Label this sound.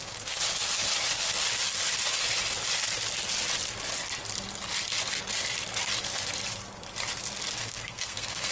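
rustling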